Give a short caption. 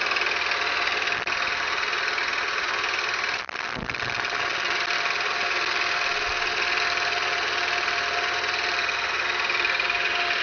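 Milling machine spindle running with an end mill cutting aluminium as a stepper-motor-driven rotary table turns the workpiece, milling a radius. Steady.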